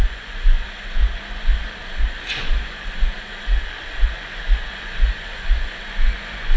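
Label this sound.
bicycle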